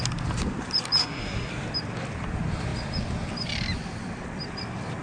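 Birds chirping in short high pairs of notes, again and again, over a low steady hum, with a squawk-like call that falls in pitch about three and a half seconds in.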